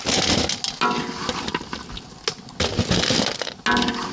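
A metal spatula scraping a steel wok, and crispy fried chicken pieces clattering onto a stainless steel plate, in several separate rattling bursts.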